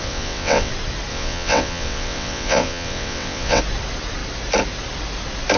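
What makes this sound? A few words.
clock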